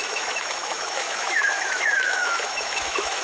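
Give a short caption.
Rainforest river ambience.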